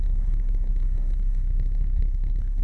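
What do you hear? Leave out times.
Suzuki Grand Vitara driving on a snow-covered track, heard from inside the cabin: a steady low engine and road drone with no revving.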